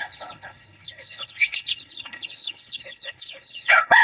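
Caged chickens: a steady stream of short, high, falling chirps and clucks, then a rooster breaks into a loud crow near the end.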